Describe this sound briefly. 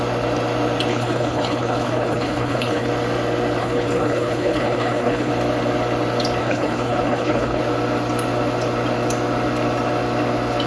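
Aquarium pump running with a steady hum, with faint watery dripping and a few faint ticks.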